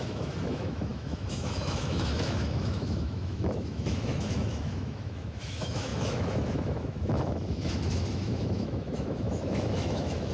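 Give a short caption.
Double-stack intermodal train's well cars rolling past at close range: a loud, steady rumble of steel wheels on rail, with repeated clacks as the wheel sets cross rail joints and a light wheel squeal at times.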